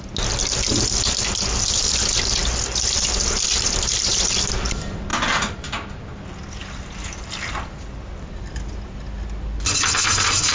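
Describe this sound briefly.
A stiff brush scrubbing the wet, powder-coated rusty steel blade of a garden spade in a metal tray, a steady scrubbing noise in long stretches.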